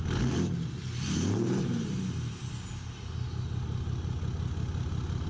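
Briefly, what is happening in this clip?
Ram 2500 Cummins 6.7 L inline-six turbo-diesel running through a damaged exhaust that may have fallen off, no longer sounding stock.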